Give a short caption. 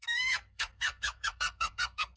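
Ground squirrel calling.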